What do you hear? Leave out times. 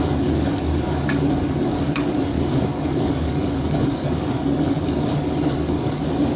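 Steady wind rush and rumble on a bike-mounted Garmin VIRB action camera's microphone while riding at road-cycling speed.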